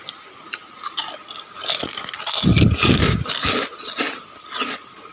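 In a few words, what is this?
chewing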